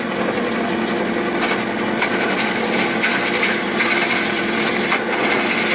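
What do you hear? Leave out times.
Metal lathe running under cutting load, its turning tool peeling shavings off a spinning epoxy-resin cylinder. A steady motor hum runs under the scraping of the cut, and a higher whine swells and fades a couple of times.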